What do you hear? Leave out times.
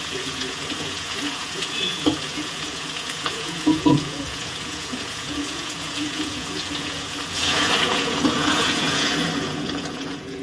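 Chopped onions, green chillies and tomatoes frying and sizzling in an aluminium kadai while being stirred with a wooden spatula, which knocks against the pan a few times.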